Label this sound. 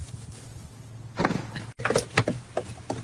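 laughter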